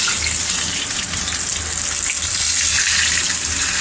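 Corn-flour-dusted horse mackerel frying in a pan of hot sunflower oil: a steady sizzle.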